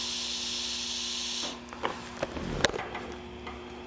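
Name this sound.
welding arc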